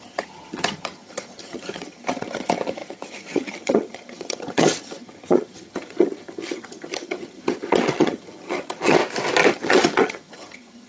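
Cardboard box and packaging being opened and handled: rustling and crinkling with scattered knocks and scrapes. A sharp knock about four and a half seconds in is the loudest, and there is a busier flurry of handling near the end.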